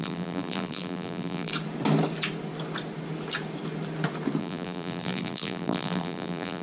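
Irregular sharp clicks and cracks from eating and handling king crab legs: shell snapping and legs scraping in an aluminium foil pan, the loudest about one and a half seconds in, over a faint steady low hum.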